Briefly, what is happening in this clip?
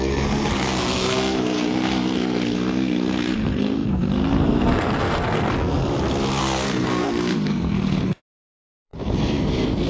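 Polaris RZR XP 900 side-by-side's twin-cylinder engine revving hard, its pitch rising and falling again and again as the vehicle is driven fast along a dirt trail.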